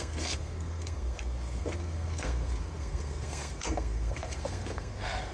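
Scattered light clicks and knocks from someone moving around a motorcycle and getting on it, with one sharp click about three and a half seconds in. The engine is not running.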